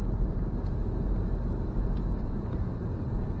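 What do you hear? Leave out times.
Steady road noise inside a moving car's cabin: the low rumble of the engine and tyres at an even speed, with a faint steady high whine over it.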